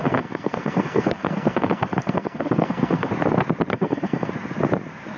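Wind buffeting a phone's microphone in a moving car, a dense irregular crackle and rumble over road noise. About four and a half seconds in it drops to a steadier, quieter hiss.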